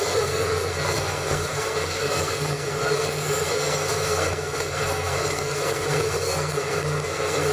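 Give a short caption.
Train running steadily along the track: a constant mechanical hum and running noise with no distinct events.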